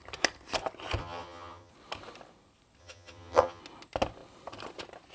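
Rubber grip ring being peeled and worked off the barrel of a Canon EF 100-400mm L lens: faint rubbing and rustling, with scattered light clicks and taps as the lens parts are handled.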